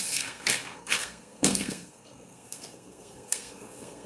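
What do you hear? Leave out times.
About half a dozen short scratchy strokes and taps of a marker and hand at a whiteboard.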